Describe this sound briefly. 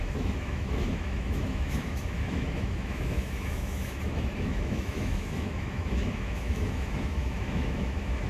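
Ex-Tokyo Metro 6000-series electric commuter train rolling slowly along the platform.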